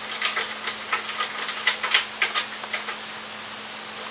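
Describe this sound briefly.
Small, irregular clicks and ticks of a hand tool driving a screw into a plastic 3D-printer carriage part, with the screw being turned down onto a nut.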